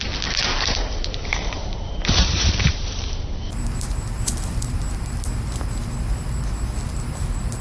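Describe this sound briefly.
Outdoor ambience with a few short rustles and soft clatters from a nylon cast net being handled, thrown and landing on grass, with its lead line and weights, over a faint repeating high chirp.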